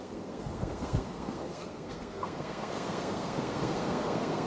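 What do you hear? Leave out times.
Ocean waves washing up onto the beach.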